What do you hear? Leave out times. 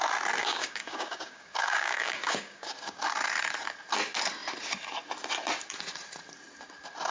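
Scissors cutting thin card in a series of irregular snips, with the card rustling as it is handled between cuts.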